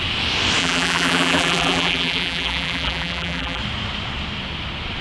Sound effects > Vehicles
Car00059024CarSinglePassing
Sound recording of a single car driving down a road. The recording was made on a rainy, winter day. The segment of the road the recording was made at was in an urban environment without crosswalks or streetlights. Recorded at Tampere, Hervanta. The recording was done using the Rode VideoMic.
drive, car, automobile, field-recording, rainy, vehicle